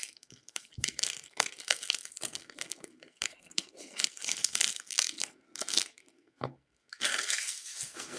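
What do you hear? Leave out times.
Foil wrapper of a hockey card pack being peeled off and crumpled by hand.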